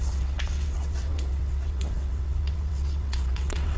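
Chalk writing on a blackboard: faint scattered taps and short scratches over a steady low hum.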